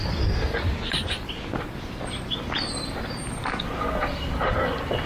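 Footsteps of a person walking on a concrete street, with birds chirping faintly in the background.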